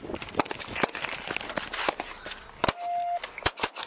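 Rapid, uneven volley of police handgun shots, a dozen or more sharp cracks in four seconds, the loudest about three seconds in.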